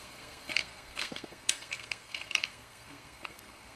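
Irregular light clicks and taps from hands handling the plastic housing of a Makita DDF458 cordless drill, coming thickest in a run of quick clicks in the first half.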